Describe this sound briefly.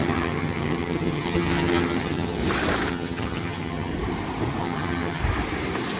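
Small surf washing up the shore and swirling around bare legs in the shallows, with wind buffeting the microphone.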